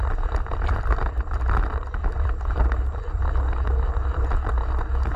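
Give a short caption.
Wind buffeting the microphone of a camera riding on a mountain bike as it descends dirt singletrack, a steady low rumble over the noise of the tyres rolling on the trail. Small knocks and rattles from the bike going over bumps run through it.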